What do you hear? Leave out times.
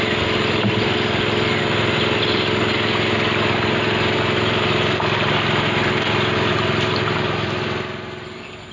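Canoe being paddled, with water noise, a few sharp knocks of the paddle against the hull, and a steady droning hum underneath.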